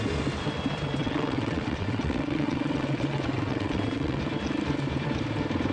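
Dirt bike engine running steadily under way, its firing pulses getting stronger about one and a half seconds in.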